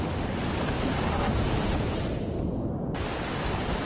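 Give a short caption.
Whitewater rapids of a steep creek at high water rushing loudly around a kayak, right at the water's surface, with wind noise on the microphone.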